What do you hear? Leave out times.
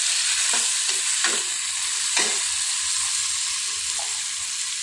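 Sliced onions with garlic and cumin frying in a steel kadai on a gas burner, a steady sizzle as they are cooked toward light brown for kadhi. Steel utensils clink against the pan now and then.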